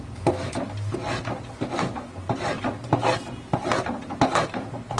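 A metal spoon stirring thick chana dal halwa in a large aluminium pot, scraping the bottom and sides in quick repeated strokes, about two a second, as almonds and raisins are mixed in.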